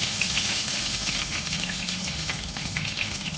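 Hot oil sizzling and crackling around beef mince kababs shallow-frying in a pan, the crackle fading near the end.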